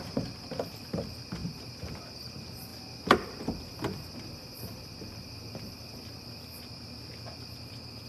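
Crickets chirring steadily in a night-time chorus. Scattered light taps and knocks sound over it in the first half, the sharpest about three and a half seconds in.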